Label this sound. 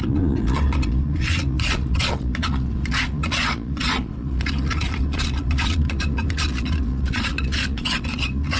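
scraping tool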